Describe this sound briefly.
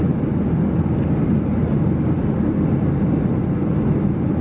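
Steady cabin noise of a Boeing 737-800 in flight, heard from a seat inside the cabin: a constant low rush of airflow and engine noise.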